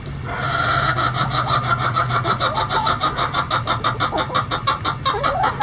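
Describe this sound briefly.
Backyard bantam chickens calling.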